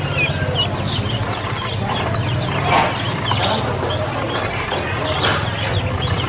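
Ducklings peeping with short high chirps while they dabble and peck at feed in a bowl, with occasional small clicks. A low steady hum runs underneath.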